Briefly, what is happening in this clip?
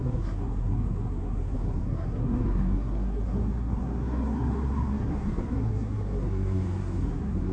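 BMW GS motorcycle's boxer-twin engine riding through city traffic, its pitch rising and falling several times as it accelerates and eases off.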